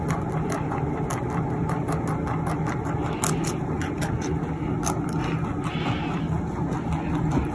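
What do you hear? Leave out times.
A rabbit chewing fresh cilantro stems and leaves: quick, crisp crunching clicks in fast runs, over a steady low hum.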